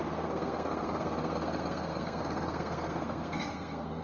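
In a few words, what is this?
engine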